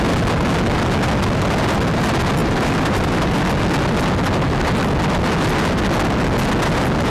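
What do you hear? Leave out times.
Loud, steady wind buffeting on a camera microphone mounted low on a riding electric scooter, mixed with the rumble of its tyres on asphalt.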